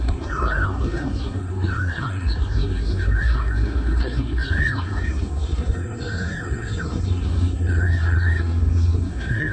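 Birds calling: one bird repeats a whistled, wavering phrase that drops away at the end, over and over, with fainter chirps of other birds and a steady low rumble underneath.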